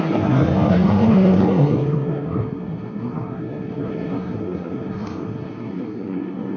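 A motor vehicle's engine running as it drives through fast-flowing floodwater, with rushing water underneath. The engine is loudest in the first couple of seconds, then fades as the vehicle moves away.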